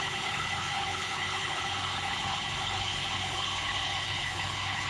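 Reciprocating saw running steadily as its blade cuts through a steel chain-link fence top rail.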